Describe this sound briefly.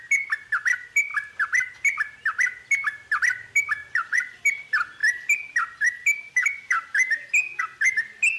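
Yellow-vented bulbuls singing.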